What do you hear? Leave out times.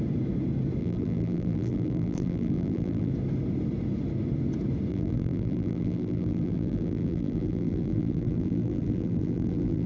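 Jet airliner cabin noise in flight: a steady low rumble of engines and rushing air, with a faint thin whine above it.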